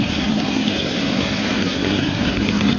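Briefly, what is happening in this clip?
Stihl MS 500i chainsaw, a fuel-injected two-stroke, running at high revs as it cuts through a tree trunk in a felling cut.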